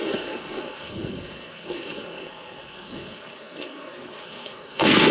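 Insects drone steadily in a high, even tone. Near the end a single loud shotgun blast cuts in sharply and dies away over about a second as it echoes through the woods.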